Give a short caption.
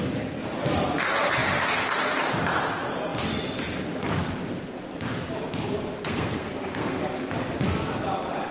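Basketball game sounds in a large gym hall: a ball bouncing on the hardwood floor, footfalls and short high sneaker squeaks, and players' voices calling out, all echoing in the hall.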